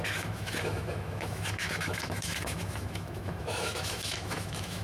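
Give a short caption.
Paper pages of a printed user-guide booklet rustling in irregular bursts as they are turned and handled.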